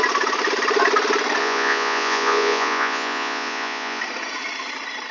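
BSA Gold Star 650's single-cylinder engine idling with an even, rapid beat. It grows quieter over the second half.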